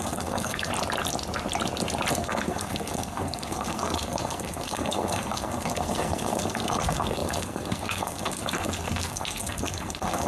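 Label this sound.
simmering curry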